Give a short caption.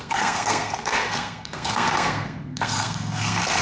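Small battery-powered RC stunt car driven and flipping over on a tiled floor: its gear motors whir in repeated spurts as the controls are worked, with plastic knocks and thumps as the body and wheels hit the tile.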